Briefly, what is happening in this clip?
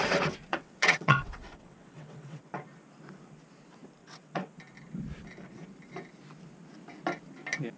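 Handsaw cutting through a softwood batten in three spells of back-and-forth strokes. Between the spells there are pauses with scattered light knocks of wood.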